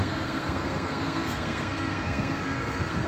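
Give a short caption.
Diesel engines of hydraulic excavators working, a steady drone.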